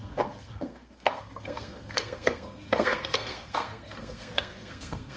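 Pry bar clinking and knocking against the LT1 V8's intake manifold in a string of irregular sharp metal clinks, as the back of the manifold is pried loose from the engine.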